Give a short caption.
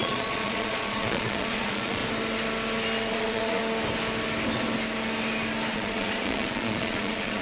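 Automatic horizontal hydraulic paper baler and its feed conveyor running: a steady machine hum with several constant tones over a broad hiss.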